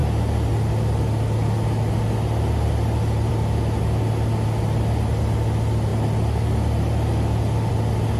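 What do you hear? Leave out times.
Cabin sound of a Cessna 182 on final approach: the piston engine and propeller drone steadily under wind rush.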